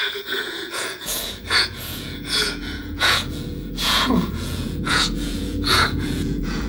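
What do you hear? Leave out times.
A man sobbing in distress, with sharp gasping breaths one after another at irregular spacing.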